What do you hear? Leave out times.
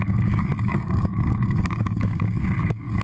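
Continuous loud rumble and rattle of a mountain bike rolling downhill over rocky dirt singletrack, heard through the mounted first-person camera's microphone.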